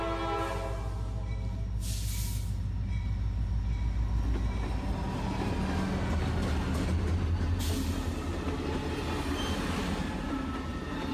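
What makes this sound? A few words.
diesel locomotive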